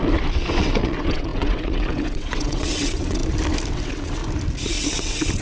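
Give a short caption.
Onboard sound of an Intense Sniper cross-country mountain bike riding fast down a dry, loose dirt trail. The tyres rumble on the dirt and the bike rattles steadily, with many small clicks and knocks from the bumps.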